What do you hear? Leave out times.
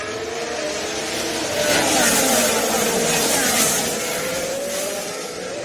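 Formula One cars' turbocharged V6 hybrid engines at racing speed, their pitch climbing and dropping through gear changes and as cars pass.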